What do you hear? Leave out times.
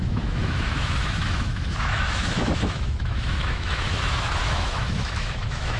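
Wind rushing over the microphone of a skier moving downhill, a steady low rumble throughout.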